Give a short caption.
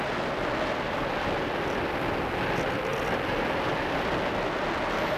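In-flight sound aboard a radio-controlled model ASW 15 sailplane: a steady rushing noise with a faint, even hum running through it.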